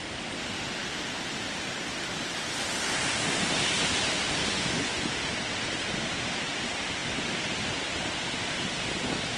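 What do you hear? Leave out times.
Pacific surf breaking on a sandy beach.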